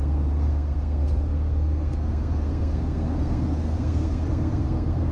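Steady low drone of a car driving through snow, heard from inside the cabin: engine hum and tyre and road noise, with an even rushing noise over it.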